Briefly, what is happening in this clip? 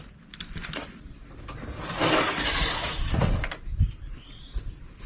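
Weeds and dry plant stems being worked by hand: irregular rustling, tearing and snapping, with short sharp clicks.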